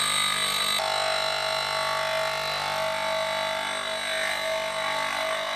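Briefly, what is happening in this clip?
Bench grinder's pink wheel grinding the edge of a steel blade cut from an old circular saw blade, held in a clamping jig.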